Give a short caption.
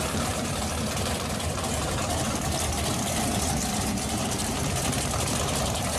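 A first-generation Chevrolet Camaro drag car's race V8 idling loudly.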